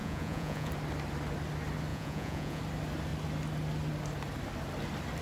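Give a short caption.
Steady low hum of a truck's diesel engine running as it wades through floodwater, over a constant wash of moving water.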